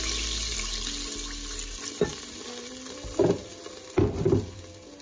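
Red wine pouring into the hot pressure cooker pot where beef was just sautéed, hissing and sizzling as it deglazes the pot, then fading off. A few sharp knocks come later, one about halfway and three near the end.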